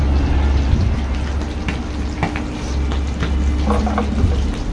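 Masala-coated fish pieces sizzling steadily as they shallow-fry in hot oil in a steel kadai, with a few light clicks about two seconds in.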